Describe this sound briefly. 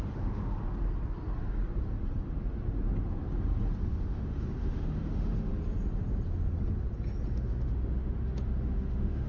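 Car engine and tyre noise heard from inside a moving car's cabin: a steady low hum that shifts a little in pitch with speed, over the rumble of city traffic.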